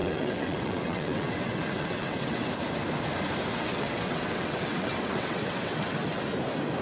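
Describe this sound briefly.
Freight train of tank cars rolling past close by: a steady noise of steel wheels running on the rails, with faint high ringing tones above it.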